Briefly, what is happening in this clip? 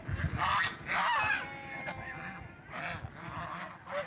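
A flock of geese honking, many calls overlapping.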